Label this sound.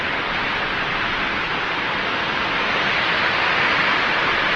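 rocket engine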